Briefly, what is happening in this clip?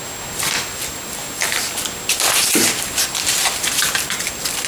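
Puppy handling torn magazine paper.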